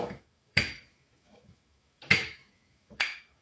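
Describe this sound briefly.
Wooden rolling pin rolling out thick dough on a floured counter.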